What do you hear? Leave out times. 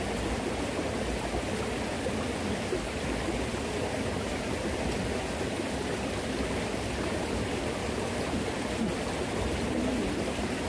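Mountain stream flowing steadily over rocks, an even rush of water.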